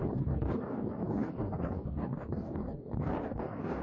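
Wind buffeting the phone's microphone: a steady, fairly loud rumble and rustle.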